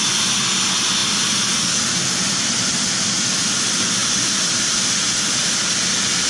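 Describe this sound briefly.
Jet engine on a test trailer running under power, a loud steady roar with a hissing top end.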